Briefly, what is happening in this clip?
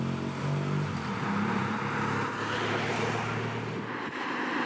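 Honda Transalp 650's V-twin engine running under way.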